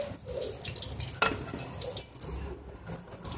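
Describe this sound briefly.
Sugar being stirred into hot ghee in a metal karahi with a spatula and cooked until its crystals melt.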